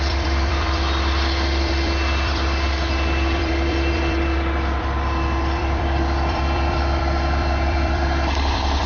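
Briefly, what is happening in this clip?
Liebherr mobile crane's diesel engine running steadily with a deep, even hum.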